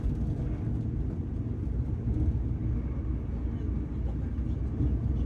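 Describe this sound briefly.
Steady low rumble inside the passenger saloon of a Class 220 Voyager diesel-electric train running at speed: its underfloor diesel engine together with the wheels running on the rails.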